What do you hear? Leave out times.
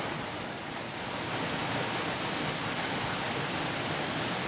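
Small waterfall pouring into a pool: a steady rush of falling water.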